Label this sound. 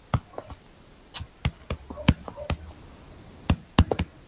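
stylus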